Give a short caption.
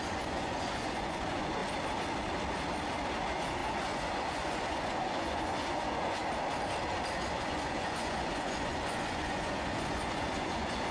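Long freight train of open-top steel box wagons rolling past at close range: a steady rumble and clatter of wagon wheels over the rails that keeps on without a break.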